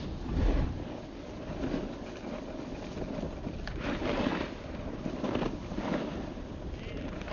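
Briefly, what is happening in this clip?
Skis sliding and scraping over packed snow on a downhill run, with wind rushing over the microphone.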